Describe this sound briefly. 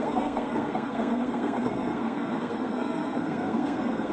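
Model trains running on a layout: a steady rolling hum of wheels and motors that holds even throughout.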